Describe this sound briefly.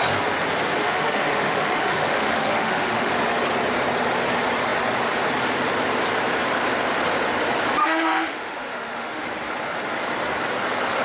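Vintage Brockway heavy trucks driving past one after another, their engines running loud and steady.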